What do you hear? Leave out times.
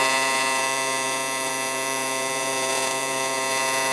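AC TIG welding arc on cast aluminum, a steady harsh buzz while a crack in a cast aluminum cylinder head is welded.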